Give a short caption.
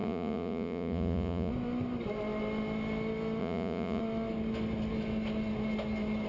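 Renault Clio Cup race car's engine heard from inside the cabin, running hard at high revs.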